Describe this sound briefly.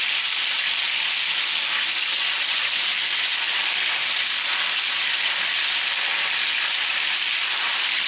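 Meat patties sizzling steadily as they fry in a deep pan, an even crackling hiss.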